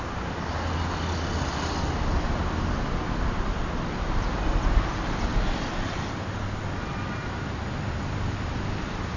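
Road traffic: a passing vehicle's low engine hum swells between about a half and six and a half seconds in, loudest near the middle, over steady traffic noise.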